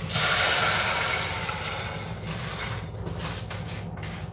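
A cup of water poured into a hot nonstick saucepan, hissing sharply as it hits the hot metal about a third of a second in, then fading steadily over the next few seconds.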